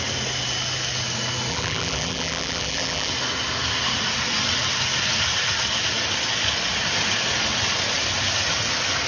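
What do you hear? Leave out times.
HO-scale model trains running on a layout: a steady whir and hum of small electric motors with wheels rolling on the track.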